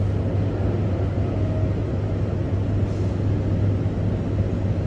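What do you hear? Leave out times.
Hino coach's diesel engine idling, a steady low drone.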